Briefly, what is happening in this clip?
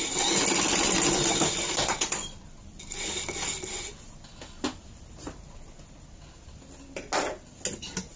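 Domestic sewing machine stitching fabric.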